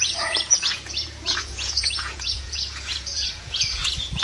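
Small birds chirping repeatedly, many short high chirps a second, over a faint low steady rumble.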